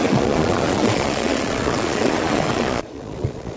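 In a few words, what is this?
ocean waves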